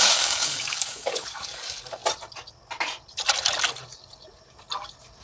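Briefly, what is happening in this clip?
Milk being poured in a stream into an aluminium pot, splashing and hissing.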